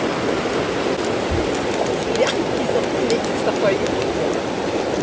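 Steady rushing of a river flowing over rocks, with a few faint clicks about halfway through.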